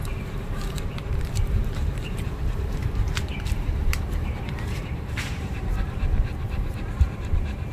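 A mother dog panting softly while her puppy nurses and nuzzles at her, with a few sharp small clicks in the middle.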